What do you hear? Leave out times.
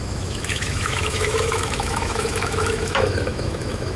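Milky liquid poured from a metal bowl through a wire-mesh strainer into a blender jug.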